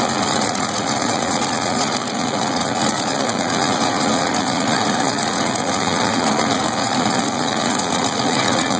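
Small garden tractor engine running steadily under load as it pulls a weight sled down a dirt track, heard over a crowd's chatter. Near the end a wavering voice-like sound rises over it.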